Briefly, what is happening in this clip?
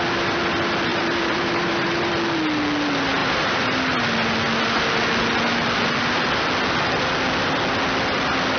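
Electric motor and propeller of a foam RC plane in flight, heard from a camera on board: a steady hum over heavy wind noise.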